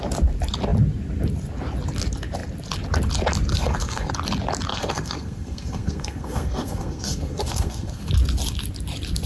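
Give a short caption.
Shetland sheepdog biting and chewing a lettuce leaf: irregular crisp crunches throughout.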